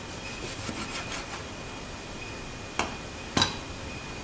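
Chef's knife sawing through a small tomato on a plastic cutting board: a quick run of scraping strokes, then two sharp knocks of the knife on the board, the second the louder.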